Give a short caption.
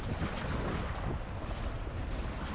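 Small sea waves washing and lapping in shallow surf, with steady wind buffeting the microphone.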